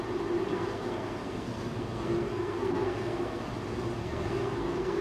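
Steady mechanical hum with one held droning tone, even in level throughout.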